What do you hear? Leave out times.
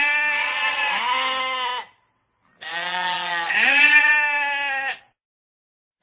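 Sheep bleating: a series of long, drawn-out bleats with short pauses between them.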